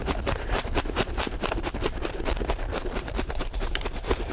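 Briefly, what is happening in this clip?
Close-up crunching and squeaking of fluffy freezer frost being chewed: a dense, continuous run of crisp little crackles.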